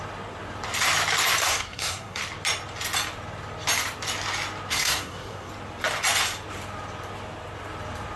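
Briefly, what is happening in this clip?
Small metal bolts, nuts and fittings clinking and knocking together as they are handled and sorted in a plastic parts tray.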